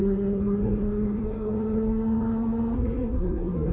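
2022 Toyota GR86's 2.4-litre flat-four engine pulling hard, heard from inside the cabin, with a high-pitched exhaust note. The note climbs slowly, then drops quickly about three seconds in at a gear change and runs on at the lower pitch.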